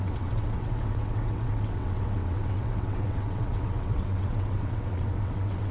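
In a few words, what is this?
frying pan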